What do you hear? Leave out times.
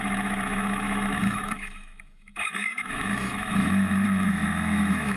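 Trail motorcycle engine running with repeated throttle blips, its pitch rising and falling over and over.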